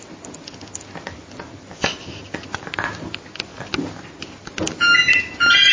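Maltese puppy gnawing a chew toy, with scattered clicks of teeth on the toy. Near the end come two short, loud, high-pitched squeaks, each holding a steady pitch.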